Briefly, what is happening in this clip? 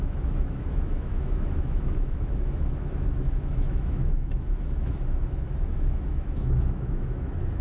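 Toyota Aygo with a K&N intake driving, heard inside the cabin: steady engine and road noise.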